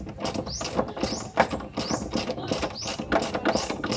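Ratchet wrench being worked in short strokes on the strut's upper mounting bolts. It makes a quick run of rising clicks on each back-swing, about two to three strokes a second.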